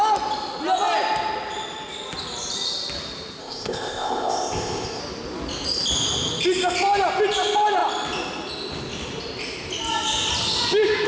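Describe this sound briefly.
A basketball is dribbled and bounced on a hardwood court in a large, echoing hall, with players and coaches shouting.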